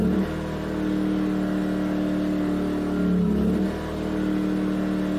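Yamaha EF2000iS inverter generator's small single-cylinder four-stroke engine running on propane through a tri-fuel conversion: a steady drone that swells and warbles twice, about three and a half seconds apart. The swells are the engine surging, which rises and falls with the setting of the propane demand regulator's load block.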